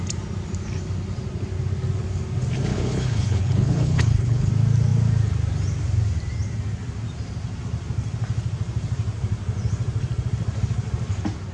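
A motor vehicle engine running off-screen, a low hum that grows louder about three seconds in and eases off after six, then pulses unevenly, with a few faint clicks.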